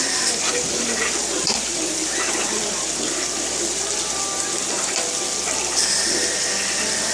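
Wrapped cheese sticks frying in shallow oil in a metal wok, a steady soft sizzle, with metal tongs clicking sharply against the pan twice.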